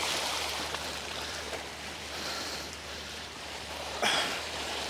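Small sea waves washing around shore rocks, a steady rushing. About four seconds in, a single short sharp sound stands out louder than the water.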